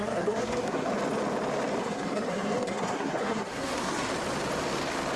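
Helicopter hovering overhead with a slung load, its rotor and turbine giving a loud, steady noise, with a brief dip about three and a half seconds in.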